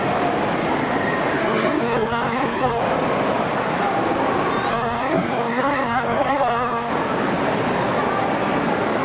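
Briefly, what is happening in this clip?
Indoor water park din.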